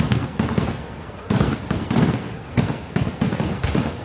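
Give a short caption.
Kerala vedikettu fireworks.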